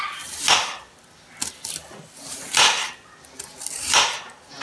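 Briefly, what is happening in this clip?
Kitchen knife slicing a red onion into rings on a cutting board.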